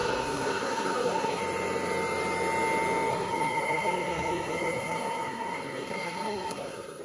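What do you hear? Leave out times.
Kirby 508 upright vacuum cleaner running over carpet, its motor giving a steady high whine.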